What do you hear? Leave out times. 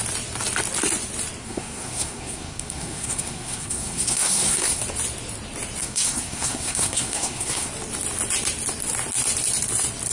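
Clear plastic shrink-wrap being torn open and peeled off a paperback book: irregular crinkling and crackling, with a few sharper, louder rips.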